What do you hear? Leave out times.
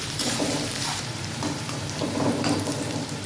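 Sliced onions and whole spices sizzling in hot oil in a metal kadhai, stirred with a spatula that scrapes and clicks against the pan now and then.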